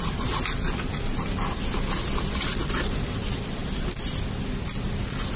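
Fingers picking old sphagnum-based potting substrate out of an orchid's root mass: irregular dry crackling and rustling as roots and clumps of substrate are pulled apart.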